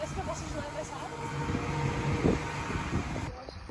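Low engine rumble aboard a vehicle ferry with indistinct voices in the background; about three and a half seconds in the sound changes abruptly to quieter, sparse outdoor sound.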